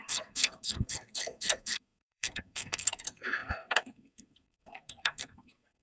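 A 14 mm ratcheting wrench clicks in quick runs, about four or five clicks a second, as it is swung back and forth to undo the bolts of an engine's upper torque rod (dog bone). The runs stop and start, with a last few clicks about five seconds in.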